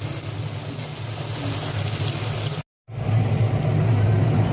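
Food sizzling as it fries in margarine in a wok, with a steady low hum under it. After a brief cut about three seconds in, the hum is louder, with faint crinkling as the foil wrapper of a chicken bouillon cube is peeled open.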